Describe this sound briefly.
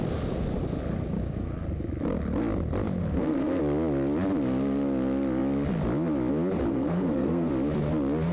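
Motocross bike engine heard close from an onboard camera, loud, its pitch rising and falling over and over as the throttle is opened and closed around the track, with occasional knocks from the rough ground.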